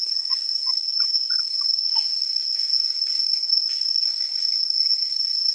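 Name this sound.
insects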